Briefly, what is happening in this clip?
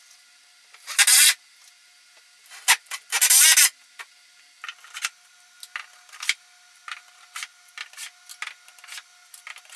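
Quarter-inch plywood dividers sliding and scraping into place in the slots of a wooden shelf.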